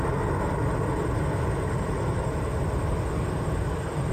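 Airplane engines heard from the ground as a steady, distant rumble that slowly fades.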